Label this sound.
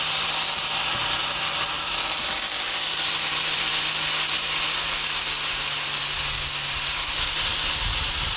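angle grinder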